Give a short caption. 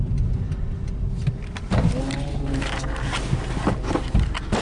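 Car driving, heard from inside the cabin: a steady low engine and road rumble.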